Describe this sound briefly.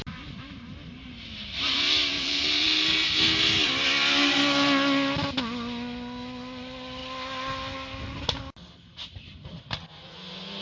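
Rally cars passing one after another on a tarmac stage, engines working hard at high revs with the pitch jumping at each gear change.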